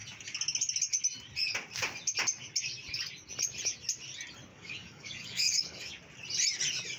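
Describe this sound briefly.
A flock of rosy-faced (peach-faced) lovebirds chattering: a constant din of rapid, shrill chirps from many birds at once, with the flutter of wings as some fly between perches.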